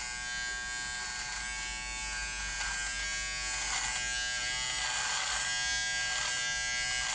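Aprilla ATR-7011 hair and beard trimmer buzzing steadily as its blades, set to a longer comb guard, run through a thick beard; a rasp of clipping hair comes and goes about once a second from about two and a half seconds in.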